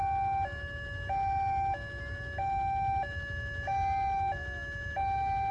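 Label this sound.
level crossing alarm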